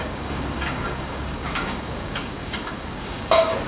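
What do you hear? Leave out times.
Light metallic clicks and taps of exhaust pipes and their slip-on collars being fitted together by hand.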